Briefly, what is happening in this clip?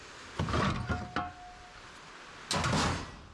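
Scrap steel parts (brake drums, drum-brake shoes and steel pipes) clanking and knocking against one another as they are pulled out of the pile by hand. There are about a dozen loud, irregular clanks, some ringing briefly.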